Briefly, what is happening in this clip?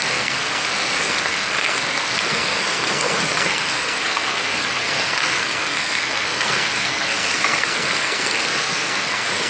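Shallow creek water running steadily over rocks, with a few small clicks and knocks.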